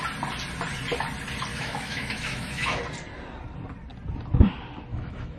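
Water running from a bathroom tap as lotion is rinsed off a hand, shut off about two and a half seconds in; a soft knock follows.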